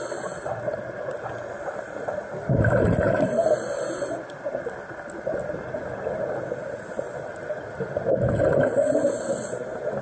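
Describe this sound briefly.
Underwater sound of scuba breathing through a regulator: three bursts of exhaled bubbles rushing, each followed at once by the short hiss of an inhale through the regulator, over a steady watery background.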